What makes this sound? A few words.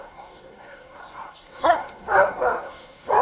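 dog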